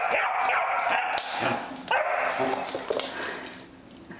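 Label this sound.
dog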